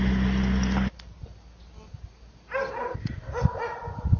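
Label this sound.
dog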